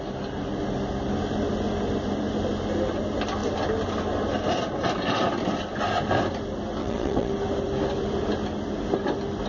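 Komatsu WB93R backhoe loader's diesel engine running steadily while the backhoe arm digs with its bucket in a muddy canal. A few short knocks and scrapes come in the middle.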